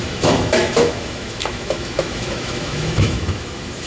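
Clunks and knocks from an ice cream vending machine's dispensing and pickup door: a few sharp clicks in the first second, then one loud thump about three seconds in.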